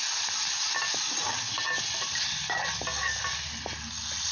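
Drumstick leaves frying in oil in a metal kadai, sizzling with a steady hiss while a spoon stirs them, scraping and clicking against the pan.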